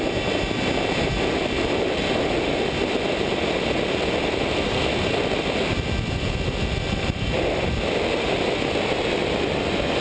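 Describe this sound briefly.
An FPV RC airplane's motor and propeller heard from the onboard camera in flight: a steady high whine over loud rushing wind as the plane climbs.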